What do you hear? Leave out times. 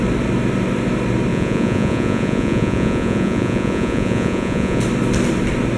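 GE built-in microwave oven running with its cover off: steady fan noise and mains hum from the powered transformer. The oven has a no-heat fault that was traced to the magnetron.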